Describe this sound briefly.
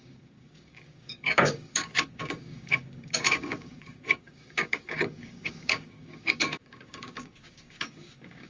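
Hand work on a Yanmar 4JH45 diesel's raw water pump cover and impeller: a run of sharp clicks, clinks and knocks from the parts being handled.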